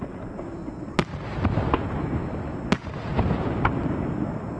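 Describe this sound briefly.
Fireworks going off.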